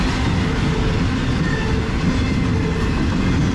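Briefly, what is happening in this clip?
Double-stack intermodal container train rolling past: a steady rumble of steel wheels on rail.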